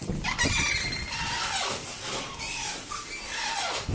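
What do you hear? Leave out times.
Entrance doors squealing on their hinges as they are pushed open, in several drawn-out, falling squeals.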